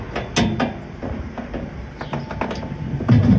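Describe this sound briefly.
Cordless impact driver run in short bursts to snug the attic rack's mounting screws, with clicks and knocks of the bit and rack in between.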